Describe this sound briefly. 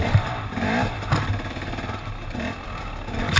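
Enduro motorcycle engine running steadily as the bike rides over a rough forest trail. Sharp knocks and clatter come from the bike over the ground.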